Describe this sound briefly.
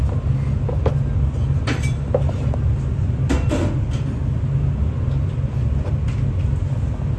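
Long slicing knife cutting grilled beef and pepper on a wooden cutting board, scattered knocks of the blade on the board.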